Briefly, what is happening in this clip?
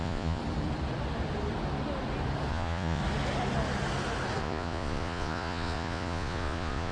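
Road traffic on a wet city street: a steady wash of engines and tyres on the wet road.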